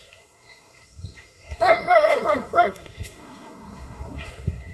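A dog barking: a quick run of four or five barks about two seconds in.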